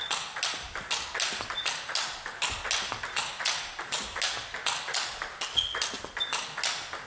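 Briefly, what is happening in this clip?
Table tennis rally.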